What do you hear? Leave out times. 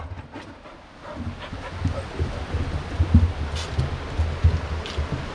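A dog barking in short bursts.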